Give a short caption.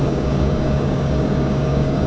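A Saab 340B's General Electric CT7 turboprop engines idling steadily, heard from inside the cabin: a constant deep propeller drone with a thin turbine whine above it.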